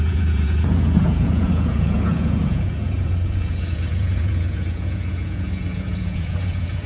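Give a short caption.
Pickup truck engine running with a steady low hum.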